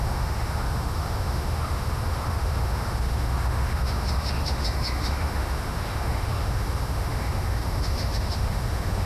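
A steady low rumble of wind on the microphone, with a bird calling in quick runs of short, high notes: about seven notes around four seconds in and four more near the end.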